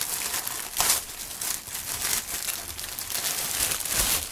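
Thin clear plastic film crinkling and crackling in irregular flurries as it is pulled by hand off a folded fabric garment.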